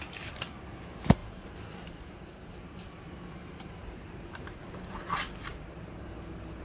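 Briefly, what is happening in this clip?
Glossy foil trading cards (Panini Revolution basketball cards) being handled and shuffled by hand: rustling and sliding card stock with scattered small clicks.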